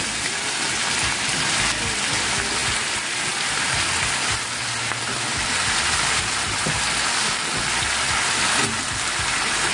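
Chicken, potato and carrot chunks frying in curry paste in a hot wok: a steady sizzling hiss with no break.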